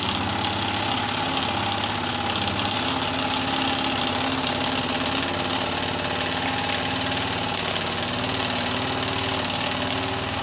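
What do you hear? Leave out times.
Stuart ST single-cylinder model steam engine running on steam from a small gas-fired boiler.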